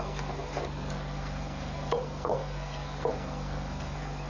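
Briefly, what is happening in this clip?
Pestle pounding boiled, softened garden eggs in a mortar.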